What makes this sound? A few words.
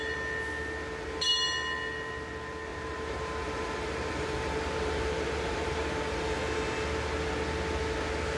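diesel train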